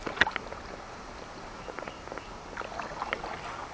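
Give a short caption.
River water sloshing and splashing close to the camera.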